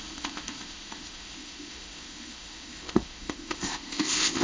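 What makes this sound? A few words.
balloon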